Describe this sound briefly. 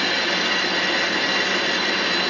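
Electrolux Time Manager front-loading washing machine running, a steady hum with a faint high tone and no change in pitch or level.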